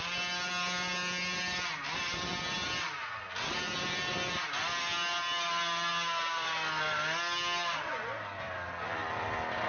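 Small combustion engine of a home-built RC truck running very loud with a buzzy note, held at high revs, dropping off and picking back up a few times, then falling to lower revs near the end. The uploader found the engine far too loud and underpowered on this first run.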